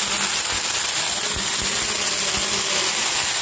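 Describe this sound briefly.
Jowar-flour dosa sizzling in oil on a hot tawa.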